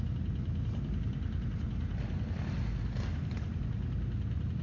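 ATV engine running steadily: a deep, even rumble with a faint fast ticking above it.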